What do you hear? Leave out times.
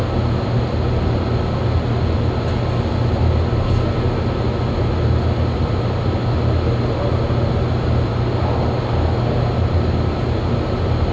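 Freshly rebuilt Caterpillar 3406E inline-six diesel running at a steady speed on its first run after the rebuild, a deep even rumble with a faint steady whine above it.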